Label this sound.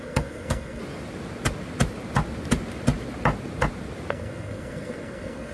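knocking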